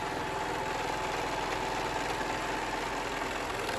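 Elmas 328 overlock machine (serger) running steadily at speed, stitching and trimming the edge of the fabric with a fast, even mechanical rhythm.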